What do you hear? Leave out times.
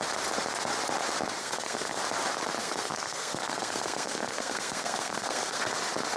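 Steady rain, with many drops striking nearby surfaces as dense, irregular sharp ticks.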